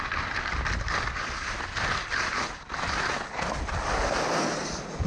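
Skis sliding and scraping over firm, tracked piste snow during a descent: a steady hiss with rougher rasps as the edges bite in the turns. Wind buffets the action camera's microphone underneath, easing off for a moment about three-quarters of the way through.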